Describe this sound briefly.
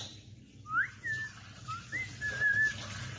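Blue Indian ringneck parakeet giving a string of short, rising whistled chirps.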